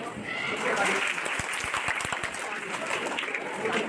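Audience applauding, the clapping building about half a second in, with a few low thumps near the middle.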